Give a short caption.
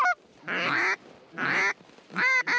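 Goose calls blown by hunters.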